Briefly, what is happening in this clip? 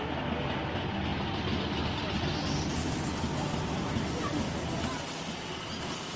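Harley-Davidson WLA's 45-cubic-inch flathead V-twin running steadily at idle after being kick-started.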